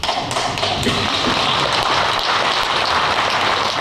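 A large audience applauding: many hands clapping, breaking out suddenly just after the start and then carrying on at a steady level.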